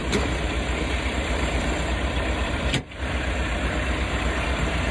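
Diesel engine of a semi-truck idling, a steady low pulsing rumble under a broad hiss. A sharp click about three seconds in.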